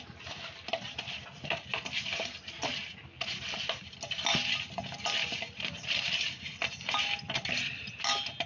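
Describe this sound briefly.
Hands mixing raw fish pieces with spice in a stainless steel bowl, with irregular wet squelches and clicks.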